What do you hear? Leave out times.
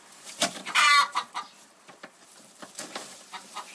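Hen clucking: runs of quick clucks broken by four loud drawn-out squawks, the pattern of a hen's laying cackle.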